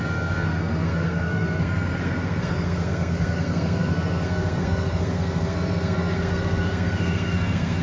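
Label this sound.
paver engine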